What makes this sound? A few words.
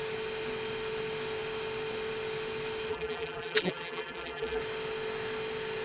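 hum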